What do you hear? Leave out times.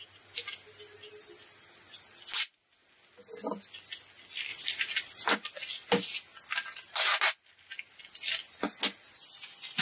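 Clear adhesive packing tape being pulled off the roll with a harsh crackling rip and pressed along cardboard edges.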